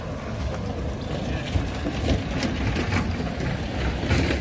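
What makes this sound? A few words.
car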